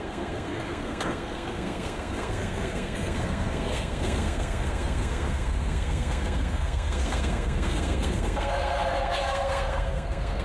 Freight train passing by Khotkovo station, 10 Oct. 2021